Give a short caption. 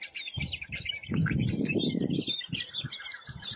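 Chukar partridges calling, a dense rapid chattering of repeated clucks that runs on with several birds overlapping.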